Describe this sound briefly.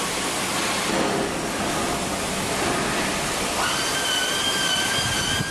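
Steady, loud running of metal-polishing or grinding machinery working stainless steel.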